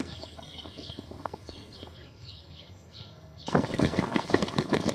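Small birds chirping faintly. At about two-thirds of the way in, a louder dense crackling of broth bubbling in a clay pot of simmering beef offal begins.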